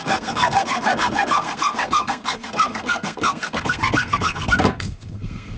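Hand hacksaw cutting through a hollow horn in quick back-and-forth strokes. The sawing stops about five seconds in as the end of the horn is cut off.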